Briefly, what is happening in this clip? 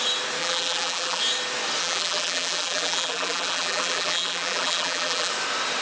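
2006 Busellato Jet 200 CNC router running: a loud, steady rushing noise of air and motors with several steady whining tones on top.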